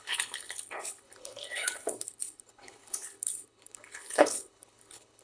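Hand kneading and squeezing wet corn masa dough in a plastic bowl: irregular soft squishing and crumbling, with one louder hit about four seconds in.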